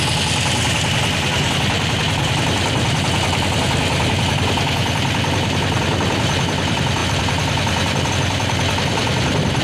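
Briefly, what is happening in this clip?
Engine of a wooden river motorboat running steadily under way, with an even rapid chug, over a constant hiss of water and wind.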